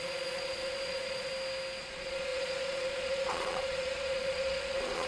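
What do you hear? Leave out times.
Parkside electric scroll saw starting up.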